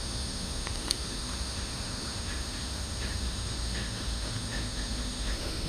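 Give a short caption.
Steady high chirring of insects, with a couple of faint clicks.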